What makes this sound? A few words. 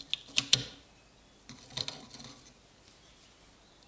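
screw and nut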